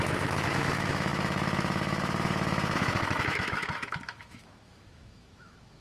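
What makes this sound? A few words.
small engine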